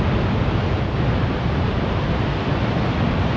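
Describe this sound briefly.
Steady rushing noise of a waterfall heard from the canyon rim, an even hiss with no let-up.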